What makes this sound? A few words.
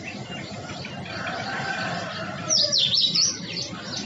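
bird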